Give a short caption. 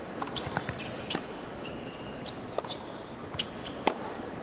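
Tennis rallies in an indoor arena: sharp racket-on-ball hits and ball bounces.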